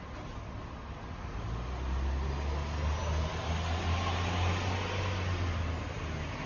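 Motor vehicle engine rumbling with road traffic noise, swelling over a few seconds as if driving past, then easing off.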